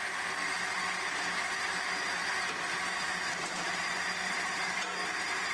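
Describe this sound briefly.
Amada HA-400W automatic horizontal band saw running under power: a steady machine hum with a high whine, holding an even level.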